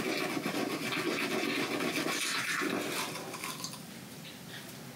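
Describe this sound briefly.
Teeth being brushed with a manual toothbrush.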